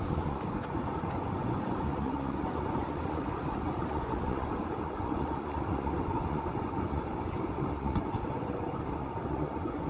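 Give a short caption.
Tram running along its track, heard from on board.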